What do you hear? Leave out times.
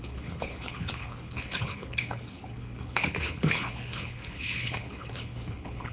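Close-up eating sounds of pompano fish eaten by hand.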